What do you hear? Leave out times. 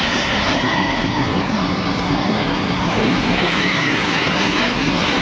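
Street traffic passing close by.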